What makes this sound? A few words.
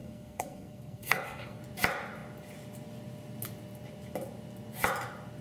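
knife chopping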